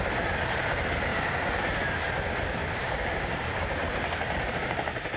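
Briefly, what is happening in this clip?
JR Shikoku 2000 series diesel tilting express train passing close at speed: a loud steady rumble of engines and wheels on the rails. A faint high whine slowly falls in pitch through the pass.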